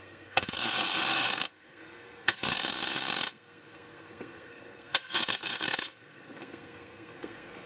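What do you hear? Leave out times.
Electric arc welding of a 2.5 mm steel plate into a car's front lower chassis panel.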